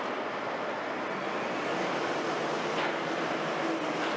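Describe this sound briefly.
Liebherr R960 demolition excavator running steadily under hydraulic load, its engine and hydraulics making a continuous hum as its demolition attachment works concrete rubble. A few sharp knocks cut through the noise.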